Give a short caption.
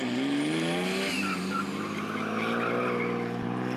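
Drift car engine revving hard, its pitch climbing and falling with the throttle, over tyres screeching as the car slides sideways through a corner.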